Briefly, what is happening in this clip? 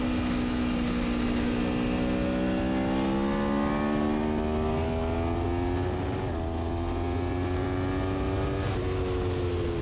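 Aprilia Tuono V4 Factory's V4 engine running hard under racing load.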